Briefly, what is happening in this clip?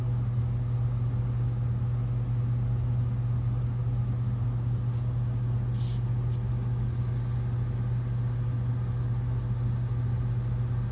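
A steady low hum at an even level throughout.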